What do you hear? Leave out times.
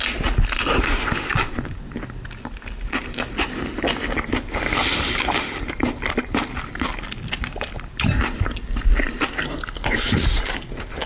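Close-miked chewing and wet mouth sounds of eating spiced rice, with a metal spoon scraping and clicking against a glass bowl as it scoops. Irregular crackly clicks throughout, with a few soft low thumps.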